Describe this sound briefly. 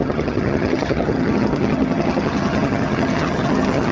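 Several military helicopters flying in formation, a steady mix of rotor beat and turbine noise.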